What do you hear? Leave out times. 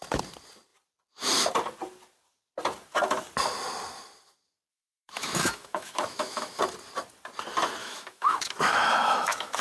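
Irregular knocking and scraping as a circular saw and its cord are handled on an asphalt-shingle roof.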